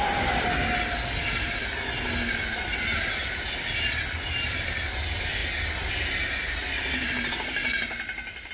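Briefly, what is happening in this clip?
Electric-locomotive-hauled passenger train passing close at speed.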